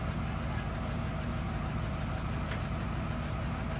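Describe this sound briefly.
Heavy tow truck engine running steadily at a constant speed, a low drone with no change in pitch or level.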